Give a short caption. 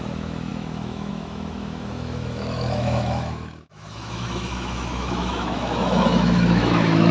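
Vehicle engine labouring and revving hard on a steep uphill climb, struggling to pull its load.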